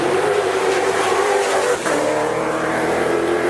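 Cross-country rally pickup's engine running hard, its pitch rising and falling with the throttle. About halfway through, the sound breaks off abruptly into a steadier engine note held at high revs.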